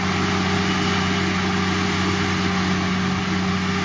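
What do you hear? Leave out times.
Diesel engine of heavy road-paving machinery running steadily at a constant speed, a low even hum with no change in pitch.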